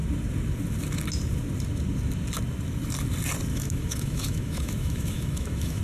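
Scattered light crackles and clicks of dry leaf litter being handled by macaques, over a steady low rumble.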